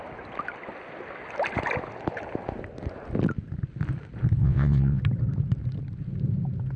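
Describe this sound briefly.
Water sloshing and splashing against a camera held at the surface, with scattered small clicks.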